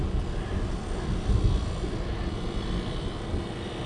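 Low, unsteady rumble of wind buffeting the microphone of a camera riding along on a bicycle, with no clear events standing out.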